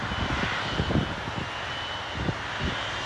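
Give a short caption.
Boeing 777-200 jet engines running at low taxi power as the airliner turns on the runway: a steady whooshing hiss with a thin, high, steady whine. Irregular low thumps come and go underneath.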